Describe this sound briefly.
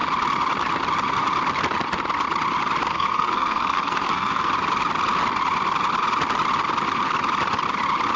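RC car's drivetrain whining steadily as it drives, with its tyres rumbling on concrete, heard from a camera mounted on the car.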